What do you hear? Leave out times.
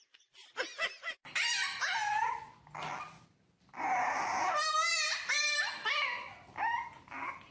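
A French bulldog puppy yapping and whining.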